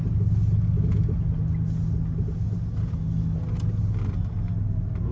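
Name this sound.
pickup truck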